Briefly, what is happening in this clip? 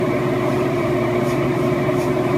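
A steady mechanical hum with one constant tone running through it, level and unchanging.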